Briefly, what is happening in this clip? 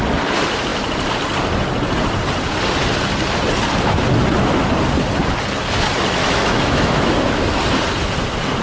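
Sea waves washing and splashing against shoreline rocks, swelling and ebbing, with a few louder splashes. Strong wind buffets the microphone.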